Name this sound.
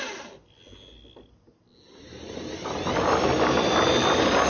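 toy truck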